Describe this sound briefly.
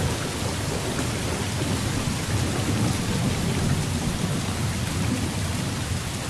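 Heavy rain pouring steadily, with thunder rumbling low underneath and swelling and fading.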